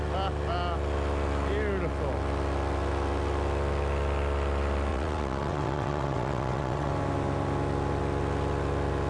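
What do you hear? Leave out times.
Paramotor's two-stroke engine and propeller running steadily in flight, heard close up from the pilot's seat.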